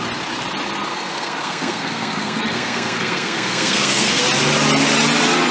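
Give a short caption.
FDNY Engine 35, a Seagrave diesel pumper, is manoeuvring into quarters.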